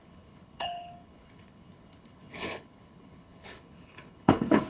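A man slurping yakisoba noodles from a bowl with chopsticks: a short slurp, then louder slurping near the end. About a second in there is a single ringing clink.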